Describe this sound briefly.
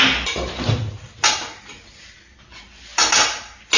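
A steel spoon clinking and scraping against a stainless steel plate in a handful of separate knocks.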